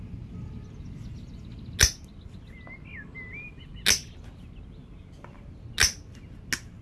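Combination pliers' side cutter snapping through paracord: three sharp snaps about two seconds apart, then two fainter clicks near the end. Birds chirp faintly in the background.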